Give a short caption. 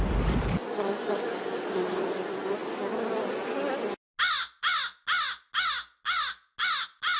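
A steady rushing noise.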